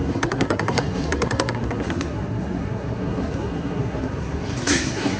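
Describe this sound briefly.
Cabin noise of a moving city bus: a steady engine and road rumble.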